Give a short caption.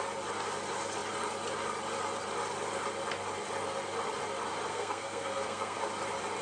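Premier Compact tabletop wet grinder running steadily, its motor humming as the drum turns the stone rollers over soaked urad dal, grinding it into idli batter.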